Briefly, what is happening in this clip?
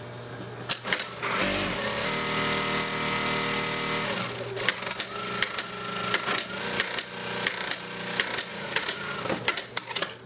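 Juki direct-drive industrial single-needle lockstitch sewing machine stitching through fabric: fast needle clatter over a steady motor whine. It runs in spells.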